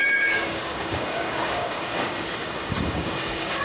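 A bell-like ring made of several steady high pitches, stopping about half a second in, followed by a faint low steady hum.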